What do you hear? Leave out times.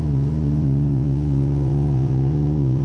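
Fishing boat's engines running steadily at cruising speed: a loud, constant low drone that holds one pitch throughout, over a fainter hiss of wake and wind.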